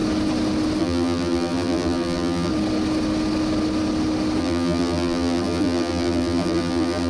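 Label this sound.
cooling fan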